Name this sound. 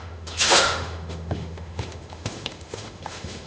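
plastering trowel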